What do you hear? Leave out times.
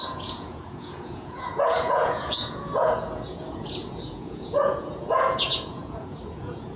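Dawn chorus of small birds chirping throughout.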